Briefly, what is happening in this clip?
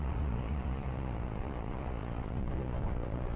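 Steady low rumble of buses and road traffic.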